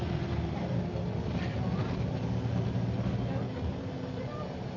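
MCW Metrobus double-decker's diesel engine running under way, a steady low hum. About four seconds in, the engine note drops and the sound becomes quieter.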